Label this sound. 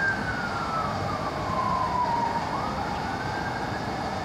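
siren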